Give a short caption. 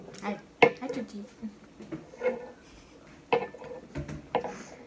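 Plastic water bottle being handled and drunk from, with scattered small clicks and knocks.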